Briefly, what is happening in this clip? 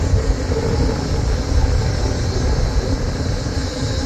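Steady wind and rolling road noise from moving along a paved street: a low rumble with hiss.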